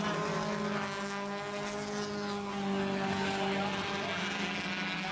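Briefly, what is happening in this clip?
Four-cylinder stock cars running laps around a short oval track. Their engine notes rise and fall in pitch and loudness as the pack comes past and moves away, over a steady continuous drone.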